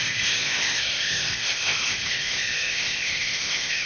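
Small battery-powered 5-in-1 facial cleansing brush running with its round massage head pressed against the cheek: a steady, even motor whir with a hiss from the head rubbing over the skin. The motor is weak and has little power, by the owner's account.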